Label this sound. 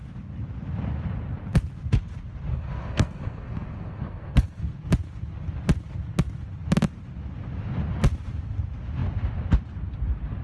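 fireworks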